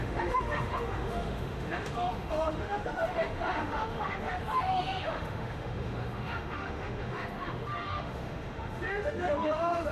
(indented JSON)
{
  "date": "2006-01-03 21:45:00",
  "description": "Captured from a 5th floor balcony facing the street; Av. Julius Nyerere, Maputo, Mozambique; equipment used: Sony MZ-R70 and ECM-MS907.",
  "latitude": "-25.97",
  "longitude": "32.59",
  "altitude": "67",
  "timezone": "Africa/Maputo"
}